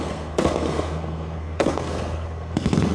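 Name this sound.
fireworks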